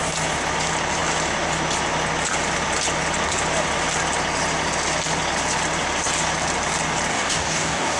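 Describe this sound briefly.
Diesel engine of a parked motor coach idling steadily, with scattered light clicks and knocks over it.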